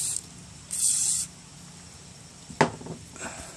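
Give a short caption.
Three short bursts of WD-40 aerosol spray hissing from the can's straw onto a sticky lawn mower recoil starter's coil spring and rope, which don't retract well.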